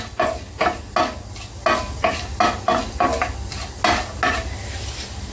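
Spatula stirring and tapping in a pan while whole spices (cinnamon, cardamom, cloves, cumin seeds) fry in hot oil, the tempering step of a curry. A quick run of sharp clicks against the pan, about three a second, over a light sizzle, dying away after about four and a half seconds.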